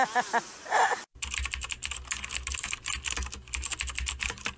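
Rapid, irregular clicking with a steady low hum underneath, after a short stretch of a voice that is cut off about a second in.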